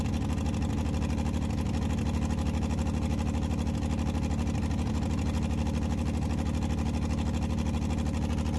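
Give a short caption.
Oliver 70 tractor's six-cylinder gasoline engine running steadily at an even speed, with its belt pulley turning.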